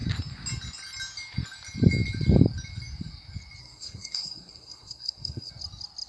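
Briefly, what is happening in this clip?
Meadow insects chirping steadily in high pitch.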